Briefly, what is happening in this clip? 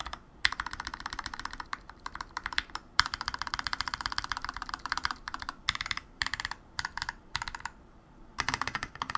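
Fast typing on a mechanical keyboard with lubed Akko CS Ocean Blue tactile switches in a foam-filled GMMK TKL with Tai-Hao keycaps, a dense run of key clacks broken by brief pauses.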